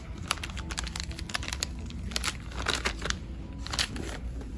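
Small clear plastic zip bag crinkling as fingers handle it, in irregular light crackles.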